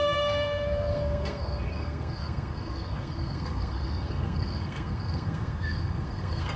Maribor, Melje - flagpoles and wind
another one, more subtle variations of the rattling and squeeking flagpoles, some construction sound from far away, and more wind.
(tech: SD702, AT BP4025)